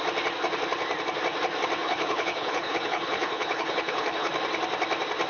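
Super stock pulling tractor's turbocharged diesel engine running at idle after its pull, a loud steady rapid clatter.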